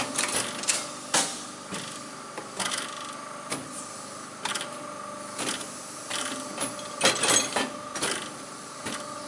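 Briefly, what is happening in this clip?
Automatic chain-making machine running: a steady mechanical hum under repeated sharp metallic clacks as its tooling forms steel chain links. The clacks come in irregular clusters.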